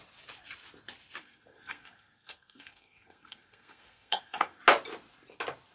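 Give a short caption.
Chopsticks and spoons clicking against ceramic bowls and plates in quick scattered clinks, with eating noises such as slurps and chewing in between.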